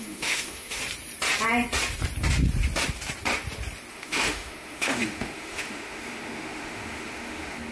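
Footsteps walking across a concrete and tiled floor: a run of short, sharp steps at about two a second. There is a heavier low thud about two and a half seconds in, and a few brief murmured vocal sounds.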